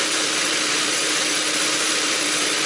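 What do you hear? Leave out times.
Diesel engine of a large Kubota cab tractor running steadily.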